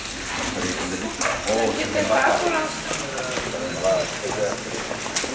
Tours, France - Noisy morning in the Cordeliers street
On a sunny sunday morning, bars and restaurants are slowly opening. Tenants clean the places. Peole are discussing with coffee, on a noisy atmosphere near the bakery. It's a lovely morning in the old city of Tours.